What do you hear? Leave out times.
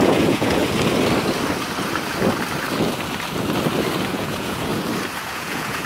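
Stampeding herd of Cape buffalo: a continuous noisy rush of many hooves that swells and fades, with wind on the microphone.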